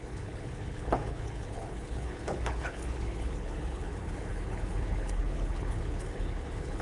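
A plastic spatula stirs shrimp and mushrooms through simmering sauce in a nonstick wok, with a few short scrapes and knocks against the pan in the first three seconds. Under it runs a steady low rumble.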